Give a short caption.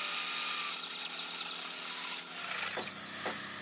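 Power tools running in a truck-building workshop, with a steady motor whine.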